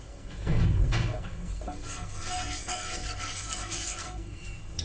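Wooden spatula rubbing and scraping across a non-stick frying pan as it spreads melting ghee, after a thump about a second in.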